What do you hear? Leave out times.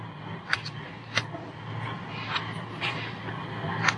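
Fingers handling a small black plastic project enclosure, giving scattered light clicks and taps over a steady low hum.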